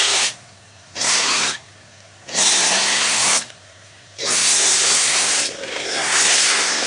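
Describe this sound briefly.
Pressure washer foam lance spraying snow foam onto a car, a loud hissing spray with a low pump hum beneath.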